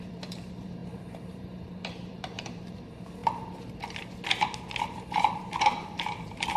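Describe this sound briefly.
Hand screwdriver turning the small screws that hold a plastic amber marker-light lens to its housing.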